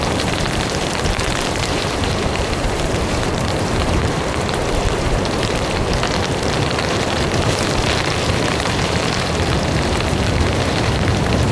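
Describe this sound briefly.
Steady rain falling, with many separate drop taps scattered through it.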